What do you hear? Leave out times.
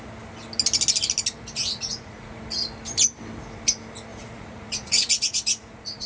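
Lovebirds chirping.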